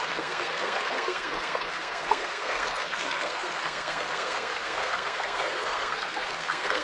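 Gently flowing water: a steady babble of small ripples and trickles.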